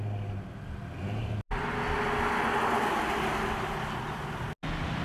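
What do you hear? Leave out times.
Cars driving past on a road, engines running.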